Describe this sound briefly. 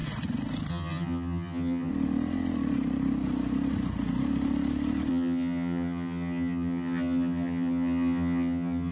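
Dirt bike engine running continuously while riding a trail, its pitch wavering a little with the throttle.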